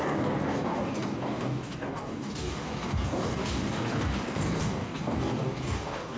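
Bowling alley din: a Brunswick pinsetter cycling and setting a fresh rack of pins. Then a bowling ball rolls down the lane with a low, uneven rumble.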